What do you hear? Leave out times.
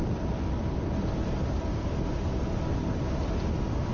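Bass boat running at speed under its outboard motor: a steady engine hum under heavy wind rush over the microphone.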